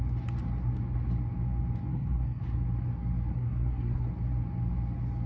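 Steady low machine hum with a thin steady whine above it, like a room air unit running, and a few faint clicks.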